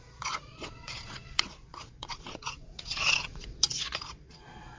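A steel spoon stirring and scraping a dry flour and spice mix against a clay bowl, with irregular gritty scrapes and clicks that are loudest about three seconds in; near the end fingers work through the powder.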